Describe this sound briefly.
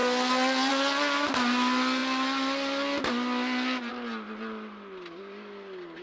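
Hill-climb race car engines at full throttle, one car after another: the pitch climbs and drops again and again with each gear change and lift for the corners.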